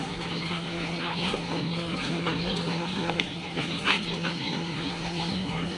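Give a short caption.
A group of dogs moving about on a tiled floor, giving short high yips and whines among scattered clicks.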